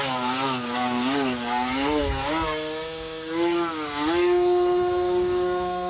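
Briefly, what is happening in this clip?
Flex Innovations Yak 55 RC aerobatic plane's brushless electric motor and propeller whining overhead, the pitch rising and falling continuously with the throttle through its manoeuvres.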